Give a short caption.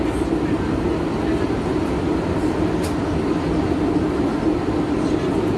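New York City Subway B train running at speed, heard from inside the car: a steady, loud running noise of wheels on rails, with a few faint clicks.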